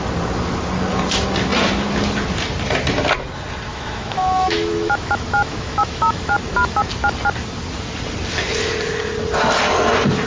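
Touch-tone telephone being dialled: a few handling clicks as the handset is picked up, then about eleven quick two-tone keypad beeps, followed near the end by a steady tone on the line.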